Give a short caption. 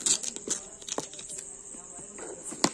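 Hands handling and pulling at a taped cardboard shipping box: irregular crackles, scrapes and sharp clicks of cardboard and packing tape.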